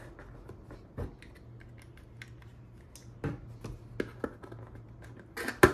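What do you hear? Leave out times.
A cardboard retail box being opened by hand. A small cutter scrapes and slices through the seal on the top flap, with paper and cardboard rustling.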